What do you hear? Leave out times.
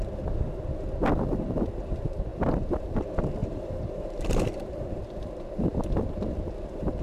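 Wind rushing over the microphone of a camera mounted on a moving bicycle, with steady tyre and road rumble.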